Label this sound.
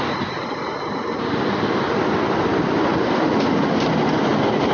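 electric train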